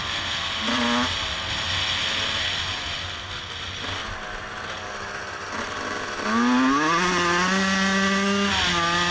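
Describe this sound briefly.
Two-stroke motocross bike engines running on the move. The engine pitch climbs and falls back again and again as the bikes accelerate and shift up through the gears.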